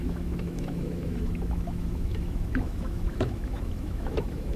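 Fishing boat sitting on open water: a steady low rumble of wind and water against the hull, a faint steady hum underneath, and a few scattered light clicks and taps.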